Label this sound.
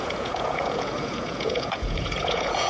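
sea water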